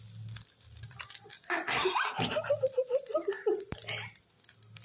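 A person giggling: a short run of quick laughs starting about two seconds in and dying away about two seconds later.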